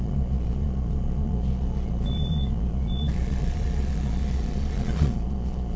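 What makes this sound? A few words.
bus engine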